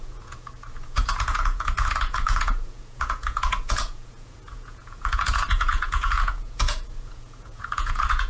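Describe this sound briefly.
Typing on a computer keyboard in several quick runs of keystrokes with short pauses between them, as commands are entered one line at a time.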